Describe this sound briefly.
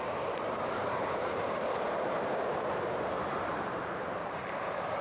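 Motorway traffic: lorries and cars passing at speed, a steady rush of tyre and engine noise.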